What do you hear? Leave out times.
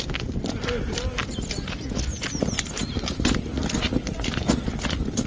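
Footsteps of people walking on brick paving.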